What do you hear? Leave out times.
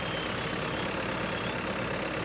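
John Deere 6125R tractor's four-cylinder diesel (4045HL495) running steadily at an even pitch.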